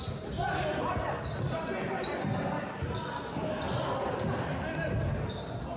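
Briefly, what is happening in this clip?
Volleyballs being struck and bouncing on a hardwood gym floor, with sharp slaps echoing around a large gymnasium, over players' calls and chatter.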